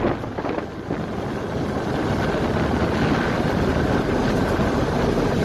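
Steady rumble of a car ferry under way, heard from its open vehicle deck, with wind buffeting the microphone. A loud low hum sounds briefly at the start.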